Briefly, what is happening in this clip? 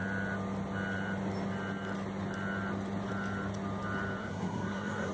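Heavy diesel construction machinery running with a steady low drone.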